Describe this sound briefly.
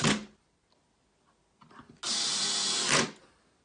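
Power drill driving screws into plywood.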